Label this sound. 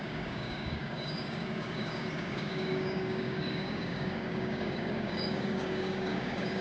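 telehandler engine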